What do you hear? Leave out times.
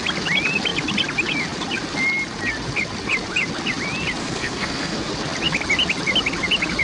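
Waterfall giving a steady rush of falling water, with birds calling over it in quick runs of short, high, repeated notes and trills.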